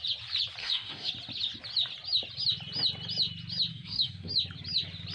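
A brood of young chicks peeping: a steady stream of high, arching chirps, about three or four a second, over a low steady hum.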